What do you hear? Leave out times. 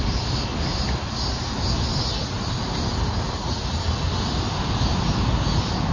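Steady outdoor ambience.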